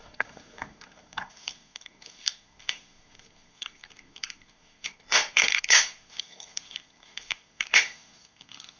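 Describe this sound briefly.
Plastic model engine kit parts being handled and fitted together: irregular sharp clicks and clacks, some in quick clusters, with short quiet gaps between them.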